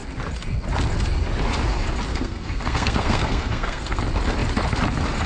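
Mountain bike riding fast down a rough dirt trail: steady low rumble of wind and tyres on the ground, with constant rattling and knocking from the bike over bumps.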